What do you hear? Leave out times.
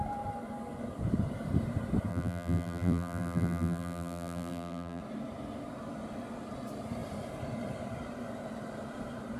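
Steam locomotive whistle.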